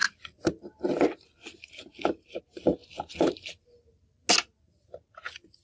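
A thin metal pick prying and scraping at the underside of a metal toy Volkswagen Beetle, with a run of short clicks, scrapes and small metal knocks as the body is worked loose from the chassis. The loudest knock comes about half a second in.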